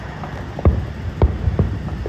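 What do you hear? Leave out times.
Aerial fireworks shells bursting: an irregular run of sharp bangs, about a dozen.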